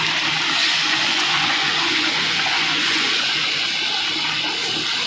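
Freshly washed raw chicken pieces dropped into a large karahi of hot oil, the oil sizzling and bubbling hard as they start to half-fry.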